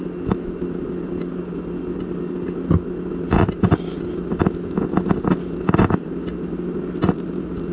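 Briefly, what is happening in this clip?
Irregular clicks and taps of food being handled on a ceramic plate as bacon strips are wrapped around rolled bread and pinned with toothpicks. The taps come in scattered clusters over a steady low hum.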